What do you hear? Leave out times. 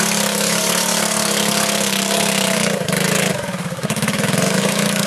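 Truck engine running hard at steady high revs as the stuck truck tries to pull out of deep mud.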